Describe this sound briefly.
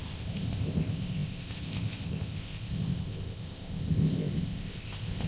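Steady hiss and low rumble of a hot grill, with shrimp and meat skewers cooking on its grates.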